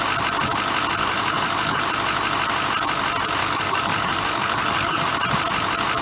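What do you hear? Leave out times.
An engine or motor running steadily at an even idle, with no change in speed.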